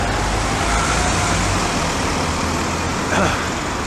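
Wind rumble on the microphone of a moving bicycle with steady road and traffic noise behind it, and one short falling squeak about three and a half seconds in.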